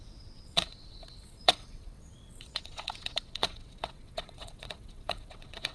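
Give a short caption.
Carrion crow pecking and hammering at walnut shells on a feeding tray.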